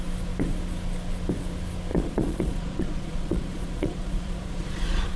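Dry-erase marker writing on a whiteboard: a string of light taps and clicks as the letters are stroked out, over a steady low hum.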